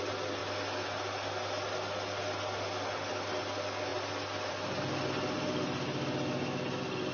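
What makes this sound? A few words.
lathe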